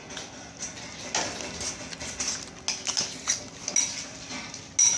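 Cutlery clinking against ceramic dishes during a meal: a scatter of light taps, with two sharper clinks that ring briefly about four and five seconds in, the second the loudest.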